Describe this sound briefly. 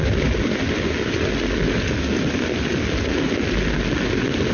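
Heavy rain falling steadily, a dense even hiss and patter of drops with no let-up.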